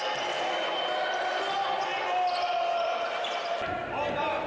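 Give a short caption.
Live game sound of basketball in a large indoor arena: the ball bouncing on the hardwood, with voices from players and spectators. Several game clips are cut together, so the sound changes abruptly a few times.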